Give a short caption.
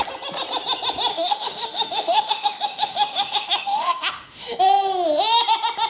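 A baby laughing hysterically in long runs of rapid belly laughs, the pitch rising and falling.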